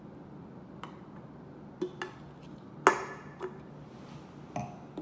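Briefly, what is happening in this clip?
An aluminium beer can and a stemmed glass clacking on a marble tabletop as they are set down and shifted: a few light clicks.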